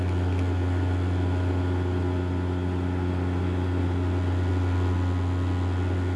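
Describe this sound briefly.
Steady low drone of a Bombardier Dash 8 Q400's Pratt & Whitney PW150A turboprop and six-bladed propeller at climb power, heard from inside the cabin.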